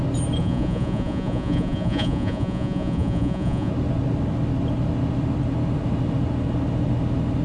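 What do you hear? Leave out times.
An engine running steadily at one constant speed: an even, low hum that does not change, with a few faint light clicks over it.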